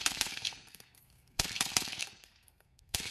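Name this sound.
rifle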